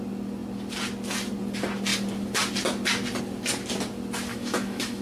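Rummaging through craft paint supplies: a string of light clicks and knocks as bottles and containers are moved about, over a steady low hum.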